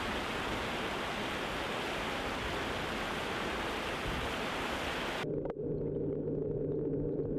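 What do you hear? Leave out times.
Rushing water of a river rapid or waterfall: a loud, steady hiss.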